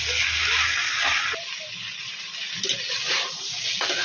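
Soaked rice and vegetables sizzling in oil in a metal kadhai while a metal ladle stirs them, roasting the rice before the water is added. The sizzle stops abruptly about one and a half seconds in, leaving quieter stirring with a couple of sharp clicks of the ladle against the pan near the end.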